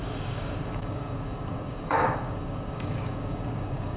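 A single sharp clink of kitchenware about two seconds in, a bowl or glass pan lid knocking against the pan, over a low steady background.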